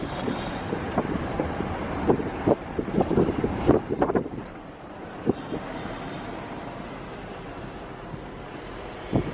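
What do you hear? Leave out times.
Road and engine noise heard from inside a car's cabin as it drives through city streets.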